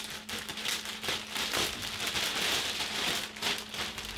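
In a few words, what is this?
bag handling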